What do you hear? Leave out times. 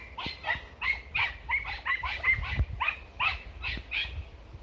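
Podenco hound puppies yelping in fast runs of sharp, high-pitched yelps, broken by short pauses: hunting dogs giving tongue as they work a scent in brambles.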